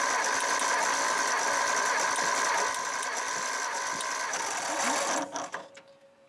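Starter motor cranking the 1960 Edsel Ranger's six-cylinder engine over, with a compression gauge in cylinder six; it spins steadily for about five and a half seconds, then stops. That cylinder reads about 120 psi.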